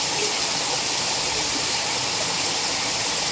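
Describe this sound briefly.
Running water in a koi pond: a steady, even rush and trickle of flowing water.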